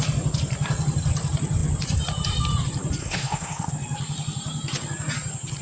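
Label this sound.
motorcycle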